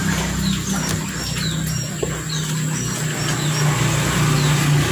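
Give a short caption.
Steady low hum of a small motor, fitting a honey suction pump drawing honey through a tube out of stingless-bee honey pots.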